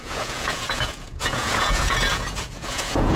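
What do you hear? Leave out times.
Hands rummaging through trash in a dumpster: plastic bags and styrofoam packing crinkling and rustling.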